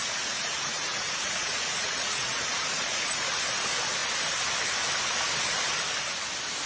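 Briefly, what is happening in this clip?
Small waterfall cascading over rock ledges into a creek: a steady rushing of water.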